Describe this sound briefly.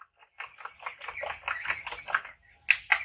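Quick run of light clicking taps of a utensil beating egg in a ceramic bowl, pausing briefly before a few more taps.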